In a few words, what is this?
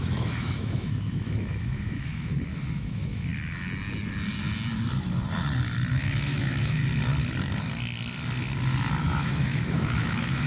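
motocross bikes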